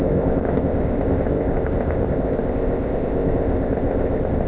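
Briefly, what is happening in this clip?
Mountain bike rolling fast down a dirt track, heard from a handlebar-mounted camera: a loud, steady rumble of tyres and bike rattle mixed with wind noise on the microphone.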